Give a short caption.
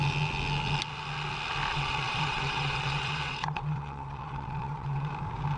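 Street traffic and road noise heard from a moving bicycle: a steady hum throughout.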